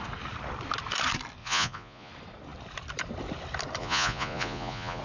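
Dry marsh reeds crackling and rustling in several short bursts as they are pushed and brushed against, the loudest about a second in, with more around four seconds.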